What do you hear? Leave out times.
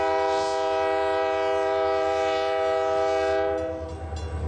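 CP Rail diesel locomotive's multi-note air horn blowing three long blasts.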